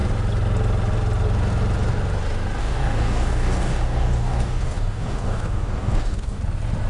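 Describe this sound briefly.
Tuk-tuk (auto-rickshaw) engine running steadily on the move, with road noise.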